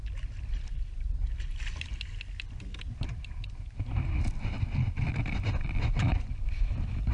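Wind buffeting the microphone and water lapping against a small skiff's hull, with scattered light clicks and one loud knock about six seconds in.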